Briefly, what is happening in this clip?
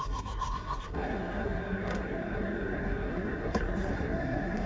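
Toothbrush scrubbing.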